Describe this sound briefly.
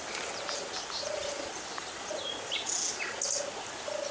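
Birds calling.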